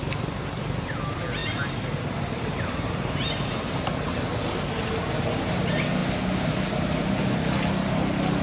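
Outdoor ambience: a steady low rumble that grows a little stronger about halfway through, with several short, high, rising squeaky calls in the first half.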